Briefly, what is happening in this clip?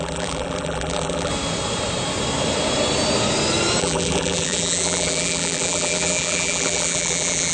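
HondaJet's twin GE Honda HF120 turbofans whining at taxi power.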